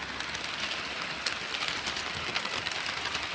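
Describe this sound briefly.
Model train running on the layout track: an IHC steam locomotive pulling passenger cars, giving a steady rolling whir with many small clicks from the wheels on the rails.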